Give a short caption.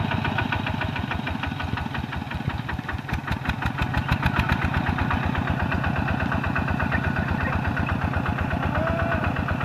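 Two-wheel walking tractor's single-cylinder diesel engine running with an even chugging beat.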